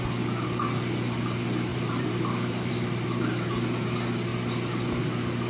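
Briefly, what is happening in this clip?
Saltwater reef aquarium equipment running: a steady pump hum with water trickling and splashing as it circulates through the tank.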